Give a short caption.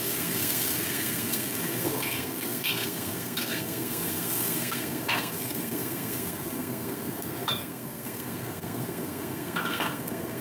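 Celery stir-frying in a wok: a metal spatula scrapes and clinks against the pan at irregular intervals over a steady sizzle, with a steady low hum underneath.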